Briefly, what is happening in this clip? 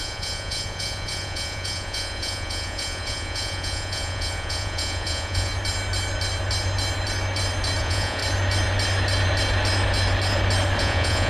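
A diesel-hauled train approaching.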